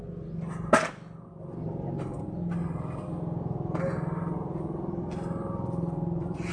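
Vehicle engine idling with a steady low hum, broken by one sharp crack about half a second in and a short rustling burst near the end.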